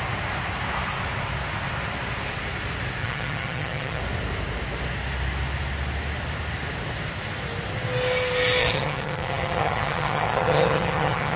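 Loaded ballast hopper cars rolling slowly past on jointed rail, a steady rumble of wheels on track. Brief squealing tones cut in about eight seconds in and again near the end.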